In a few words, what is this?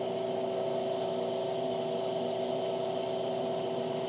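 washing machine motor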